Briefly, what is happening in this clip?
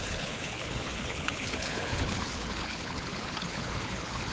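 A rocky creek running steadily, with some wind noise on the microphone and a few faint clicks.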